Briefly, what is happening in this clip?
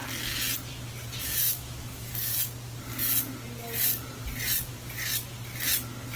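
Safety razor scraping stubble through shaving lather on the neck.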